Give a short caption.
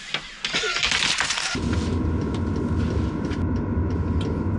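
A portable diesel air heater running.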